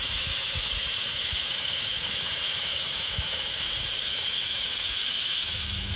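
Polly 4 miniature live-steam locomotive giving off a steady hiss of escaping steam. The hiss cuts off suddenly near the end, where a low steady hum takes over.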